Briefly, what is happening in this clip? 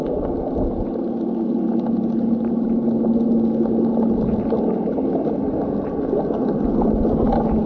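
Muffled underwater noise picked up by a snorkeler's submerged camera.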